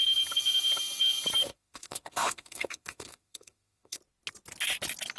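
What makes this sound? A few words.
milling machine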